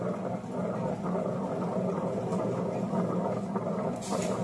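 Semi-automatic wet grinder running, its motor and turning drum making a steady hum with a rumbling churn of batter. A brief hiss comes near the end.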